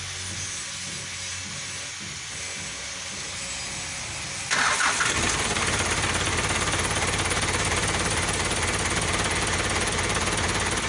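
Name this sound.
diesel engine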